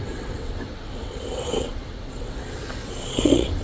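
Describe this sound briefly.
Domestic cat purring.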